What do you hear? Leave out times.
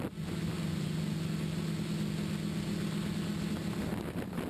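Gaui 330X-S quadcopter's electric motors and propellers, heard from the GoPro mounted on it. The motors start suddenly and run loud through the takeoff and flight, with wind on the microphone.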